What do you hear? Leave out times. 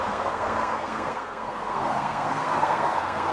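A car driving along a road.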